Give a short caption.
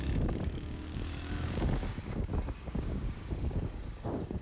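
Road traffic heard on the move: motorcycle and motorcycle-rickshaw engines running close by with steady rumble and repeated knocks.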